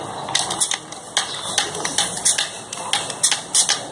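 Small trigger spray bottle misting liquid onto the face in a quick string of short spritzes, about three a second.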